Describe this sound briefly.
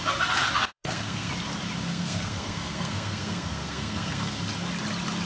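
Water trickling and splashing in a steel bowl as raw shrimp are washed by hand and lifted out in handfuls.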